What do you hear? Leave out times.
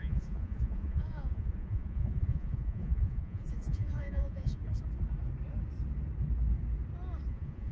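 Steady low rumble of a car driving along a paved road, heard from inside the cabin.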